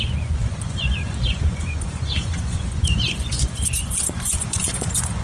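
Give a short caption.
Wind rumbling on the microphone.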